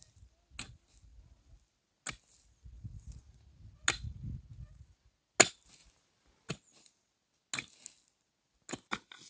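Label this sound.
knocking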